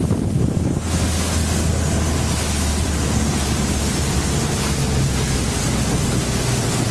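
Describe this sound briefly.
3.0-litre turbo-diesel outboard running at speed under way, heard beneath heavy wind buffeting on the microphone and the rush of water off the hull.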